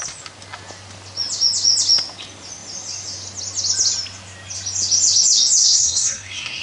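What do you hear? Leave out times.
A small songbird singing.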